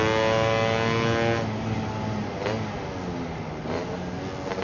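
Two-stroke Lambretta scooter engine breathing through a SIP Nordspeed touring exhaust, running hard at high revs. About one and a half seconds in, the note drops to a lower, quieter run as the revs fall off.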